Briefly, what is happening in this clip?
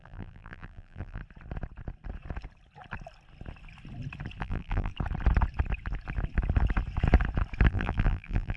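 Muffled sound of a camera held under water, with many irregular knocks and deep thuds from water moving against it and from handling.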